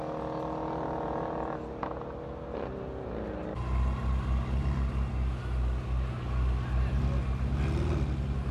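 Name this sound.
car engine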